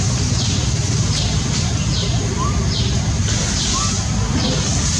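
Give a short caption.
Outdoor ambience.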